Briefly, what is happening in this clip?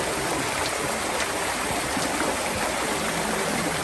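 Water from a partly frozen spring waterfall falling through hanging icicles and splashing steadily into the pool below.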